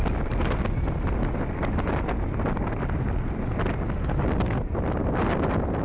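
Wind blasting across the microphone of a moving motorcycle: a loud, steady rush heaviest in the low end, covering the engine and road sound.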